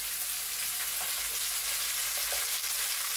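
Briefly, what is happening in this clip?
Oil sizzling in a wok with onions, garlic and ginger frying as a whole browned chicken is set in; a steady hiss that grows a little louder.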